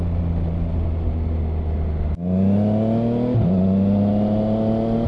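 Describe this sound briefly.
Triumph Trident 660's three-cylinder engine through a Mivv Delta Race aftermarket exhaust, heard from the rider's seat.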